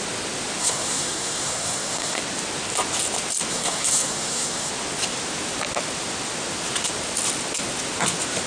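Scattered light taps and scratches of a kitten's paws and claws on the floor as it bats at a cockroach, with the sharpest tap about five and a half seconds in. A steady hiss runs underneath.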